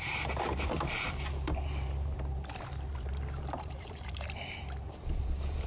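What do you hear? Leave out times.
Gear being handled in a fishing kayak: scattered knocks and clatters of a landing net and rod against the plastic hull.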